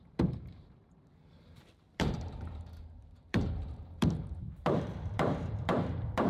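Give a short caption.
Hammer blows on a wooden coop post where wire fencing is stapled: a few scattered strikes and a short pause.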